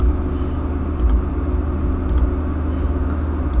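A few scattered computer mouse clicks over a steady low electrical hum.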